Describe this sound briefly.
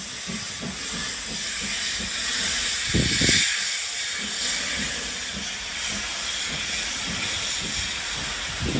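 Steam locomotive hissing as steam escapes, a loud hiss that swells and fades several times.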